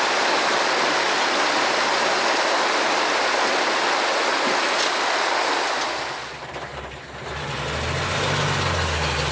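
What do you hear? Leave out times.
Rushing river water.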